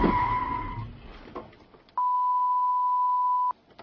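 A high squeal over car road noise fades away in the first second or so, then a flat, steady beep tone sounds for about a second and a half, starting and stopping abruptly like a censor bleep.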